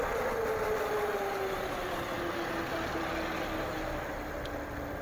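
Electric bike motor whining over wind and tyre noise, its pitch falling slowly and smoothly as the bike slows down from top speed, growing quieter as it goes.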